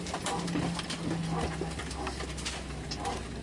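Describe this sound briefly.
Airbus A321 cabin during taxi: a steady low engine hum with scattered sharp clicks and clatter from inside the cabin.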